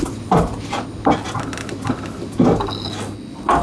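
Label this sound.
footsteps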